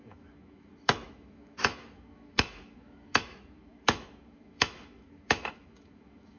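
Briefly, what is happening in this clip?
Hand hammer forging a red-hot steel knife blank (aircraft-bolt steel) on an anvil.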